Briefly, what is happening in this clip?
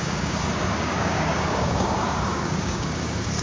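Volvo excavator's diesel engine running steadily under load while it tears apart a wood-frame building: timbers crack and splinter throughout.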